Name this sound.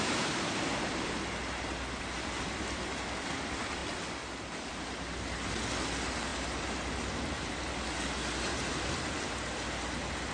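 waves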